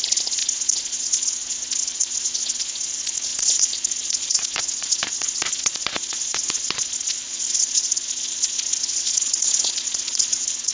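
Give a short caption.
Audio output of a VLF electric-field receiver.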